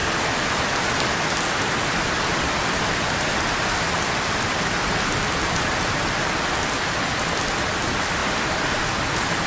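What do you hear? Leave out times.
Steady rain falling, an even hiss of drops.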